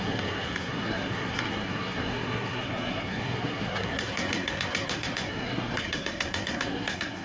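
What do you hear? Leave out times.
Plastic spoon scraping and tapping wet dog food from a plastic container into a collapsible plastic dog bowl.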